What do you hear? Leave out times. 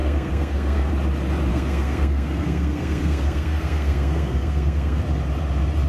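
Heavy diesel trucks passing close by in road traffic: a steady, loud low engine rumble with tyre noise.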